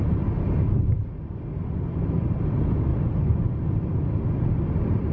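Steady low road rumble inside a car's cabin while driving at highway speed, dipping briefly about a second in.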